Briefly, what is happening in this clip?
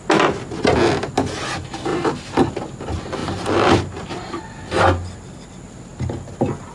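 Wood being worked by hand.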